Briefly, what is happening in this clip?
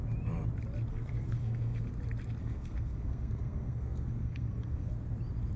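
Seawater lapping and trickling among shore rocks over a steady low hum.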